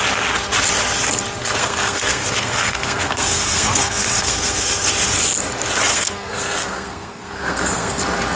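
Irregular rubbing and scraping as things are handled and worked on at a workbench, with a short lull about seven seconds in.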